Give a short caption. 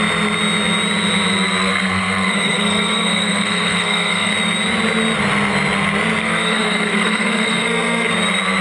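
Quadcopter's electric motors and propellers whining steadily, heard close up from the craft itself, the pitch wavering slightly as the motors adjust in flight.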